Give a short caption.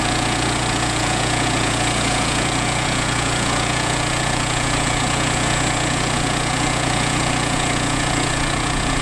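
Small gasoline engine of a Woodland Mills HM122 portable band sawmill being started.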